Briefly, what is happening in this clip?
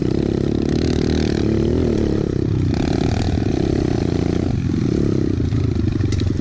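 Kawasaki KLX110 pit bike engines, small air-cooled four-stroke singles, revving up and down continuously as they ride a rough dirt trail. There are rattles and knocks from the bike over the ground.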